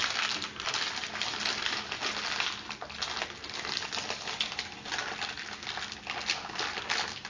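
Plastic snack bag crinkling and crackling as it is handled and opened, with many small irregular crackles.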